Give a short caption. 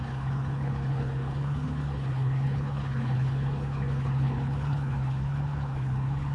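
A steady engine drone.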